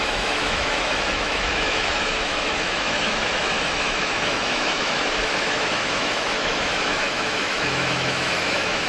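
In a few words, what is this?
waterfall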